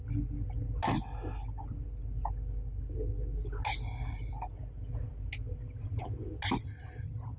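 Snips clipping the protruding metal leads of components on an induction cooktop's circuit board: three sharp snaps, roughly three seconds apart, each with a brief metallic ring.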